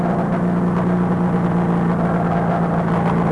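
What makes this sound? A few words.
aircraft engine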